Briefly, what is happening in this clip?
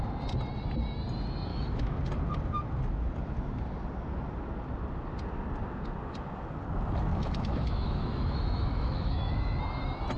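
Mobility scooter on the move: its electric drive motor whines high over the rumble of its wheels on the paving slabs.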